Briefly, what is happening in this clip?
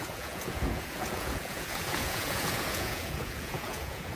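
Water rushing and splashing along the hulls of a Windrider 17 trimaran sailing through choppy water, with wind buffeting the microphone as a low rumble.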